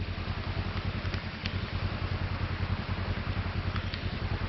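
Side-by-side UTV engine running steadily as it drives, a low, evenly pulsing drone, under a steady hiss of rain.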